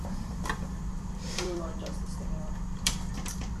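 A few light clicks and knocks of computer hardware being handled, with faint voices and a steady low hum in the room.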